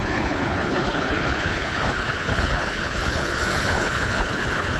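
Wind buffeting the microphone as a low, uneven rumble over a steady rush of sea surf.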